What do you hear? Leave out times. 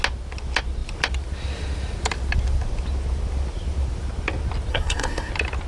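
Sharp metallic clicks from a hand tool tightening the carburetor drain screws on a two-stroke outboard.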